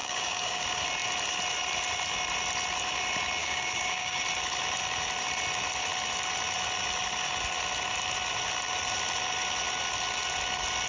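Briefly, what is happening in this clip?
Ryobi cordless impact driver running steadily with no load, a constant motor whine, under a spray of water hissing down on it; the tool keeps running with its battery's circuit board bare and wet.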